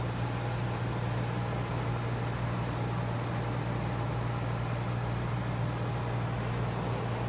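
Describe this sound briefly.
Cessna 182's piston engine and propeller droning steadily in cruise, heard inside the cabin with the rush of air over the airframe.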